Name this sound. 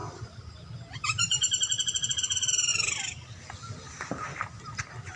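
animal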